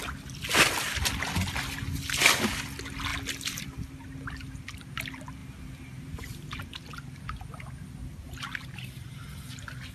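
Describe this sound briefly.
Footsteps wading through shallow muddy water in a flooded rice field.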